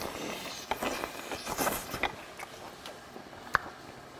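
Mouth noises of a man eating a mouthful of hot boiled chicken, slurping and chewing with breathy huffs for about three seconds. A single sharp click comes near the end.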